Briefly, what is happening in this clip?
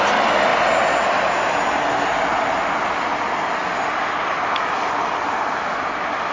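Heavy trucks driving past on a highway.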